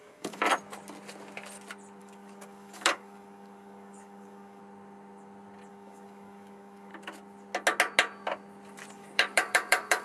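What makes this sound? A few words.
hammer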